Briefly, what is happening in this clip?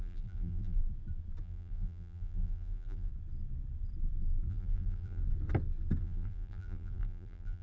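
Off-road 4x4's engine and drivetrain rumbling low and steady, picked up by a dash-mounted camera inside the cab as it crawls along a rough creek-bed trail, with a few sharp knocks and rattles from the bumps.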